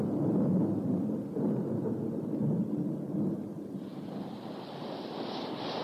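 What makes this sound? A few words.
thunder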